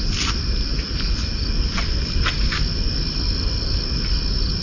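Night insect chorus of crickets trilling steadily at a high pitch over a low rumble, with a few short clicks in the first few seconds.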